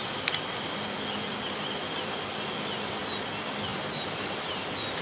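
Two light clicks of a screwdriver tip against the tin casing of a fan's swing (synchronous) motor as its gearbox cover is pried open, over a steady background hiss with faint high chirps.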